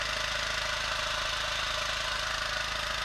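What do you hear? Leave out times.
Footsteps thudding at an even walking pace, fading out.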